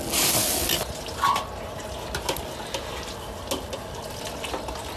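Water running from a tap and splashing as a wok lid is rinsed at a sink, with a few light clicks and clinks.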